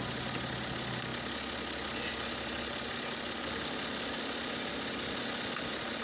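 BMW 530d's straight-six turbodiesel idling steadily, ticking over after a dose of Turbo Revive intake cleaner. Two sharp clicks, about a second in and again about five and a half seconds in.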